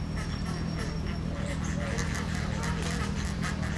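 A flock of flamingos calling: a continuous chatter of short, overlapping calls, several a second, over a steady low hum.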